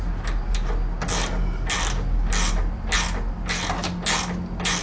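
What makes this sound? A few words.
ratchet wrench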